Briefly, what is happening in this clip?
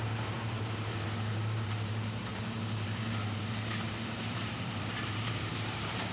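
Class 55 Deltic diesel locomotive passing at the head of a passenger train, its twin Napier Deltic two-stroke engines giving a loud, steady drone. Later the coaches roll by with clicks of the wheels on the rail.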